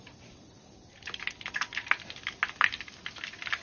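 Bread slices deep-frying in hot oil, crackling and spitting in quick, irregular pops that start about a second in after a quiet opening.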